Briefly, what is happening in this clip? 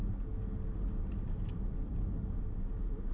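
Steady road and tyre rumble with a low drive hum inside the cabin of a moving Nissan X-Trail Hybrid, with faint small ticks now and then.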